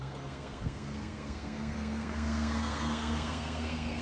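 Tram running along a street: a low rumble with a steady motor hum that steps up in pitch about a second in. There is a single click just before the change, and the sound cuts off abruptly near the end.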